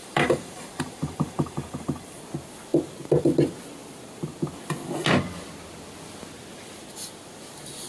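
A clear acrylic stamp block tapped on an ink pad and pressed onto paper on a tabletop. A quick run of light taps comes in the first couple of seconds, a cluster of knocks around three and a half seconds, and the loudest sharp knock a little after five seconds.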